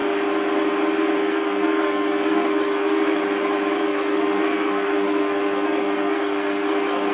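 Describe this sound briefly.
Small Chinese metal lathe running steadily, its motor and gears humming and whining while a thin cutter works into a steel workpiece.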